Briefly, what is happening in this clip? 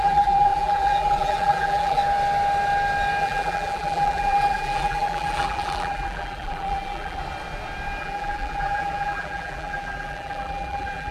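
Fendt 1050 tractor pulling a John Deere N530C air seeder at work.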